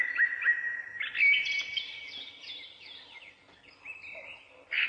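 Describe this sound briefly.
Birdsong: several birds chirping and trilling in quick, varied phrases.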